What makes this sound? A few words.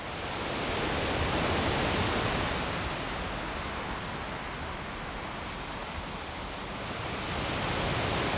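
ocean waves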